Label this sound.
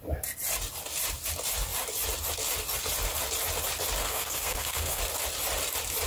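hand saw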